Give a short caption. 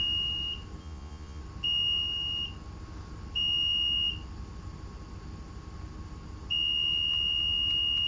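Ship's engine telegraph alarm beeping as the telegraph handle is moved through its orders during a telegraph test.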